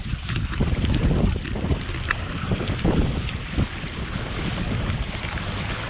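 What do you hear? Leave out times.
Wind buffeting the microphone and water rushing along the hulls of an F27 trimaran under sail.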